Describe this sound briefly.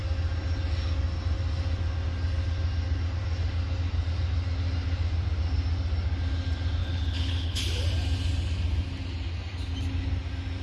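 Amtrak GE P42DC diesel-electric locomotives running steadily while the train stands at the platform.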